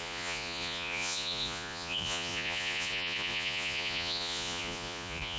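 Nightingale singing: a few short whistled notes, then a rapid, even run of about ten notes a second lasting nearly two seconds, over a steady background hiss.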